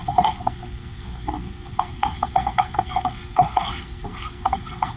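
Quick, irregular light clicks and taps, bunched about two to four seconds in, over a faint steady electrical hum.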